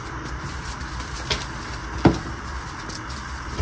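A painted gym chalk slab being crushed and crumbled between the hands, with a few sharp cracks as it breaks; the loudest crack comes a little past halfway. A steady low hiss runs underneath.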